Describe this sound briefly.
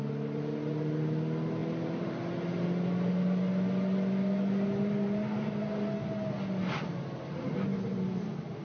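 VW Scirocco 2.0 TSI Stage 2's turbocharged four-cylinder engine heard from inside the cabin under hard track driving.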